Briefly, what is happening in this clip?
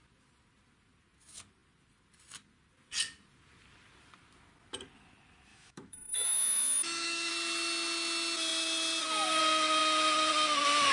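An angle grinder cutting and grinding the steel spindle of an old wheel-bearing hub. It runs in long loud stretches, its pitch dipping and rising as the disc is loaded.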